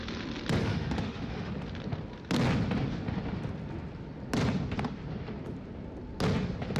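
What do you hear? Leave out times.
Aerial firework shells bursting in quick succession, their booms over a dense crackling hiss.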